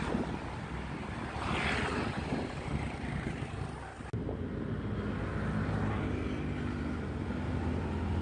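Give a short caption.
Heavy truck engine running steadily under way, heard from on board, with wind rushing over the microphone.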